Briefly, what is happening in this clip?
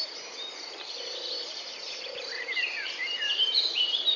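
Outdoor nature ambience: birds chirping in repeated bursts over a steady, high insect trill.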